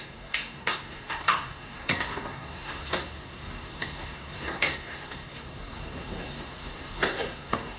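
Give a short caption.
Carrots and capsicum sizzling in a metal pan over high heat.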